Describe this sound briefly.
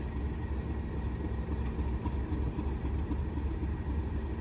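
A heavy engine idling steadily: a deep, unchanging hum with no revving.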